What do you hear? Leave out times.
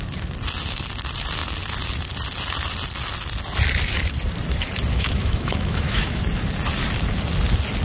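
Wood campfire crackling.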